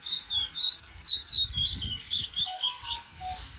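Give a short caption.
Trinidad bullfinch (chestnut-bellied seed finch) singing in three long bursts of rapid, sliding whistled notes, with pauses between them.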